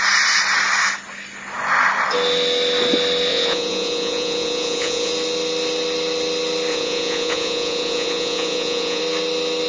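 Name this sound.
airbrush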